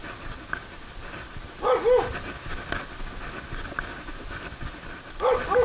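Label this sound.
dog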